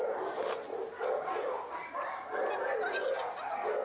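Dogs barking over and over, about three barks a second, without a break.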